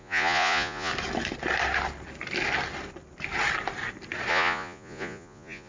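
Hands mixing diced raw mango with salt in a plastic bowl: moist, gritty rustling and squishing in about five strokes, roughly one a second, dying away near the end.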